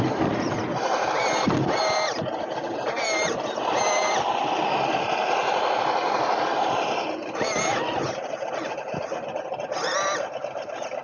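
Scale RC crawler's electric motor and gear drivetrain whining in short throttle bursts, the pitch rising with each burst, over a steady running hum. A sharp knock about one and a half seconds in.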